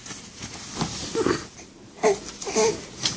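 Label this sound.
baby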